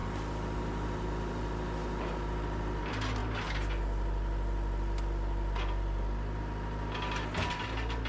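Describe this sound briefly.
Bobcat 853 skid steer's engine running steadily while its bucket hydraulics work, its pitch shifting a little as the load changes. A few short scrapes and clunks of the steel bucket on ice and gravel come through.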